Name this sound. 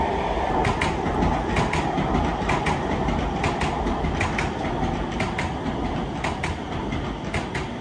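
metro train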